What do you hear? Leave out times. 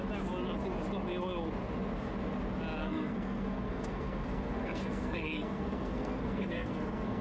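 Loud, steady machinery drone with a constant low hum, unbroken throughout, with scattered small clicks and taps of metal parts being handled.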